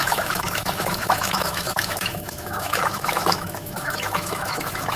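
Wire whisk beating a thin liquid of warm milk, oil, egg white and yeast in a bowl: continuous sloshing and swishing with light clicks of the wires against the bowl, stirring until the yeast dissolves.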